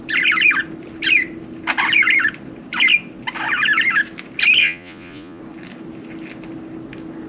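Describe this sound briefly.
Budgerigars chirping and chattering in quick runs of short calls.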